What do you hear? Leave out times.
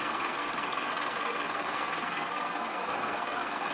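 Bus engine idling, a steady drone with no change in pitch.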